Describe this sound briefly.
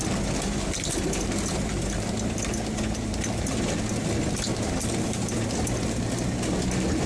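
Lifted Jeep Wrangler YJ crawling over a rough, rocky gravel track. Its engine runs with a steady low drone, broken by frequent knocks and rattles from the body and from stones under the tyres.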